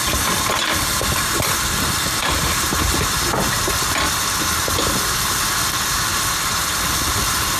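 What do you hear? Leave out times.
Water boiling in a saucepan on the stove, a steady bubbling hiss, with scattered sharp clicks and knocks.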